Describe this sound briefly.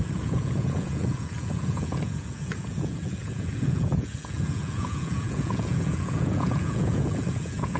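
Steel hardtail mountain bike (Chromag Rootdown) riding down a dirt singletrack: tyres rumbling over the trail, with a steady clatter of chain and frame rattling over bumps.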